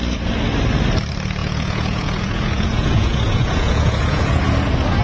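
Diesel farm tractor engines running as a column of tractors drives along a road, a steady low engine sound with road and wind noise over it. About a second in, the hissy upper noise drops and the low engine hum carries on.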